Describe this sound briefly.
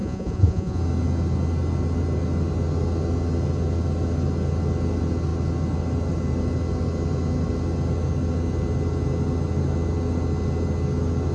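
Boeing 717-200 airliner's rear-mounted Rolls-Royce BR715 turbofan engines, heard from inside the cabin, giving a steady, unbroken drone with a strong low hum and a few faint steady whines above it.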